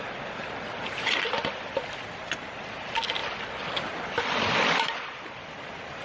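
Parts of a compact canister gas stove, an APG cup-and-burner set, being unpacked and handled: a handful of short, light clinks and knocks spread over several seconds, over a steady background hiss.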